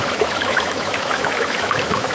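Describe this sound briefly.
Waterfall flowing steadily: a continuous splashing rush of water.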